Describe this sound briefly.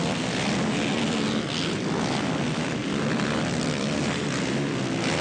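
Racing quad bike engines revving hard and easing off, the pitch rising and falling continuously as the quads race over a jump.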